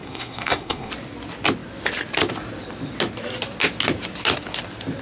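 A stack of Bowman Chrome trading cards being flipped through one card at a time in the hands. The cards make a string of faint, irregular clicks and slides as each one is moved off the pile.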